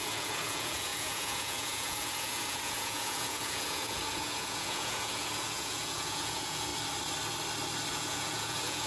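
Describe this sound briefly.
Homemade band sawmill running with a steady mechanical noise.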